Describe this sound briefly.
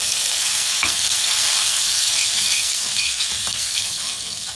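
Butter, oil and flour sizzling in a hot stainless steel frying pan as they are stirred with a metal spoon: a roux starting to cook.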